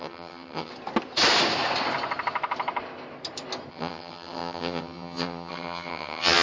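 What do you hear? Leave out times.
Truck-mounted anti-aircraft gun firing in bursts of rapid shots.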